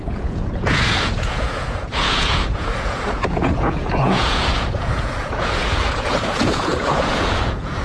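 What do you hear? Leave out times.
Wind buffeting the microphone over water sloshing and splashing against a small boat's hull, with many short splashes and knocks as a giant trevally is held alongside.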